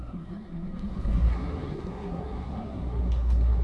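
Engine of a Solaris Urbino III 12 city bus starting up: it comes in suddenly, rises briefly about a second in, then settles into a steady idle rumble.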